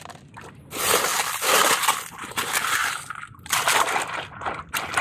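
Water sloshing and splashing as a hand scrubs a plastic toy truck in a tub of muddy water, with a few sharp knocks of plastic.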